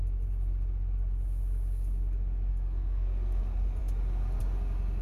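Steady low rumble of a semi-truck's engine and road noise, heard from inside the cab while driving.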